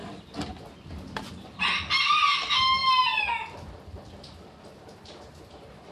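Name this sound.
rooster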